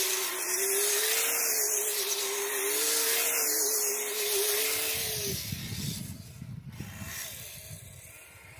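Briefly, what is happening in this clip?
Kyosho Blizzard RC snow tracker's twin Traxxas Titan 380 electric motors whining under load as it spins donuts, with its plastic tracks churning the snow.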